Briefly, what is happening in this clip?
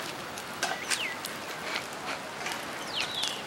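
Dry palm fronds crackling as they catch fire.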